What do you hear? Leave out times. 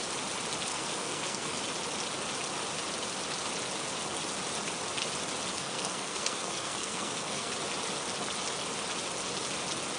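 Steady rainfall: an even hiss of falling rain, with a few louder single drops ticking through it.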